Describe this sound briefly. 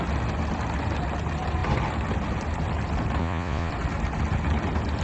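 Fishing boat's engine running steadily, a low hum under a constant hiss of water spray and splashing.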